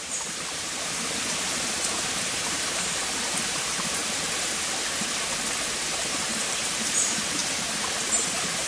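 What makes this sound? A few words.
running water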